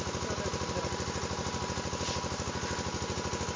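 A steady engine-like drone that pulses rapidly and evenly, about ten beats a second, with a thin steady high tone running over it.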